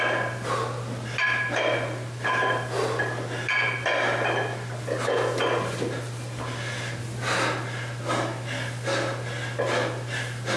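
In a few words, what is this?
dumbbell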